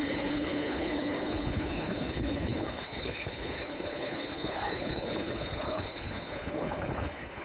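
Electric multiple-unit train moving along a station platform: a steady rumble of wheels on rail, with a high steady whine from about two and a half seconds in to near the end and scattered clicks later on.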